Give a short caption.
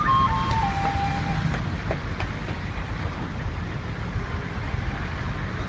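A slow tune of long, clear held notes stepping down in pitch, over steady traffic noise.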